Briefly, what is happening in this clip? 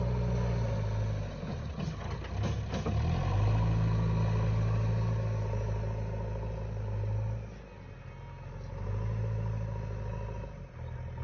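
Heavy diesel engine of earthmoving machinery working under load, its low note rising and falling as it revs.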